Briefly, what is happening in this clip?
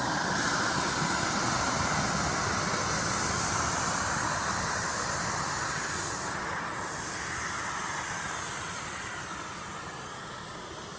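JetCat P-160 model jet turbine in a Boomerang Taurus RC jet running as the model taxis: a steady high whine over a hiss of exhaust.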